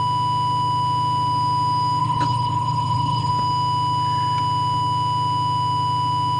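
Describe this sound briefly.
Steady 1 kHz sine test tone from an audio oscillator, feeding the CB transmitter to set its audio deviation, held unbroken over a low hum.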